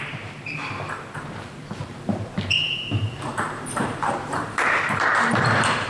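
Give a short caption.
Table tennis balls pinging as they bounce between rallies, a few short high clear pings.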